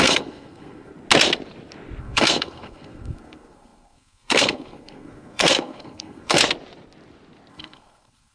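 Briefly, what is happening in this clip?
AR-15 carbine with a BCM mid-length upper firing 5.56 mm rounds semi-automatically.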